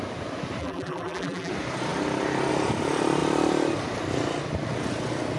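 Engine of a passing vehicle, swelling to its loudest about three seconds in and dropping away just after, over wind rumbling on the microphone.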